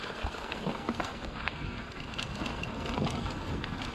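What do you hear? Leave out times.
E-mountain bike tyres rolling over a rough gravel and rock trail on a downhill run, with frequent small rattles and knocks from the bike and wind buffeting the microphone.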